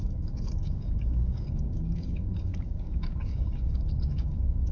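A person biting into and chewing a slice of thin-crust tavern-style pizza: soft scattered crunches and mouth clicks over a steady low hum.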